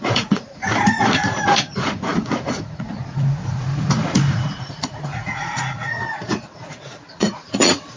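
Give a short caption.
Steel ball-bearing drawer slides rattling and clicking as they are pulled out and pushed back in.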